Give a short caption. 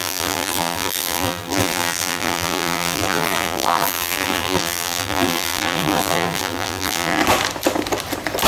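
Plastic wrap and cardboard packaging of a parcel being torn open and crumpled by hand: irregular crinkles and rips.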